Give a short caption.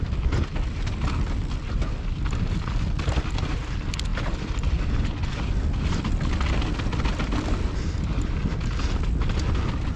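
Mountain bike descending a loose, rutted dirt trail at race pace: a constant rumble of wind on the microphone with the bike's tyres, frame and chain clattering over the rough ground in many quick knocks.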